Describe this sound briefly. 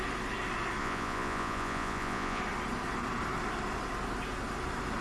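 Steady car noise heard from inside the cabin: a low hum with a hiss that swells and eases several times.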